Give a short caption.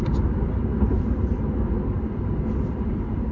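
Steady low road and engine rumble inside a moving car's cabin.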